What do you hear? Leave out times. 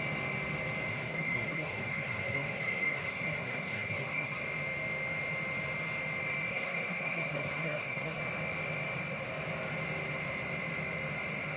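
Airbus A320's IAE V2500 turbofan engines running at idle while the airliner taxis, a steady high-pitched whine over an even rushing noise.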